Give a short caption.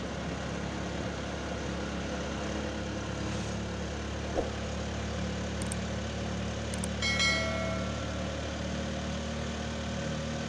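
The engine of a small road vehicle runs steadily under way, heard from the passenger seat along with road noise.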